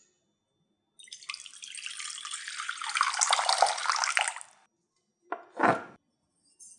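Water poured in a thin stream into a glass mixing bowl, splashing for about four seconds. A short knock follows about a second later, as a small glass dish is set down on the wooden table.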